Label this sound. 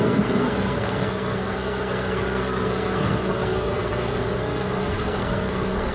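outboard motor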